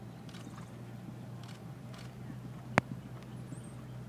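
A single sharp click about three seconds in, over a faint background with a low steady hum.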